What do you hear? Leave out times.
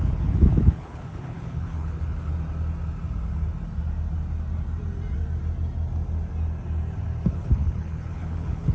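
Mitsubishi Outlander's 2.5-litre four-cylinder petrol engine idling steadily in Park, heard from inside the cabin.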